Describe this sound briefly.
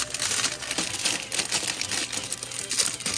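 Plastic snack bags crinkling on and off as they are handled and pushed into a vending machine's spiral coil slot.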